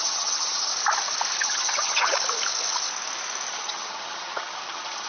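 High, steady chirring of insects, fading somewhat about halfway through. A few small water splashes and plops come between one and three seconds in, as a frog leaps at an egg-laying emperor dragonfly.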